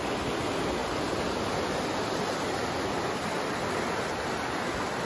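Fast-flowing mountain stream rushing over rocks: a steady, dense whitewater sound that comes up in level just after the start.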